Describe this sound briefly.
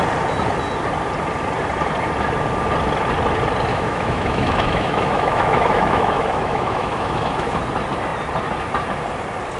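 Heritage diesel locomotive and its train running along the line, the sound fading steadily as it moves away.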